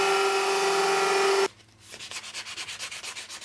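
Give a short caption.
Belt grinder running with a steady whine while steel handle fittings are ground against the abrasive belt.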